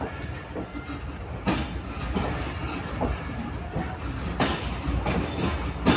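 Passenger train coach wheels rolling slowly over rail joints as the train pulls out of a station. A steady low rumble is broken by several irregular sharp clacks.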